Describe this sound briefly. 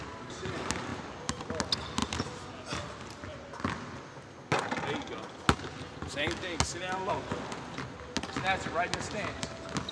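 A basketball dribbled and bouncing on a hardwood gym floor in an empty arena, with many sharp, irregular bounces.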